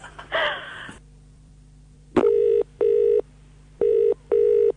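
British telephone ringing tone heard down the line: two double rings (ring-ring, pause, ring-ring) of a call that has been dialled and is not yet answered.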